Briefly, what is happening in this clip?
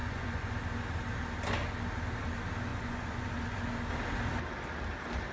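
Diesel railcar engine idling.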